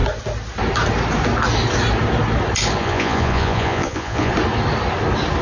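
Several light, sharp clicks and taps over faint room noise, the loudest a little under three seconds in.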